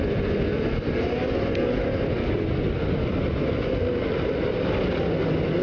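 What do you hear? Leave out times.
Arctic Cat F5 Sno Pro racing snowmobile's 500cc two-stroke twin running hard at high revs.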